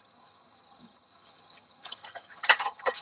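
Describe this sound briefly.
Small steel parts clicking and clinking against a cast-iron bench vise as a threaded fitting is set between its jaws.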